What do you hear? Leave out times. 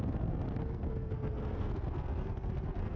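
Motorcycle engine heard from on board at track speed, under a heavy rush of wind on the microphone.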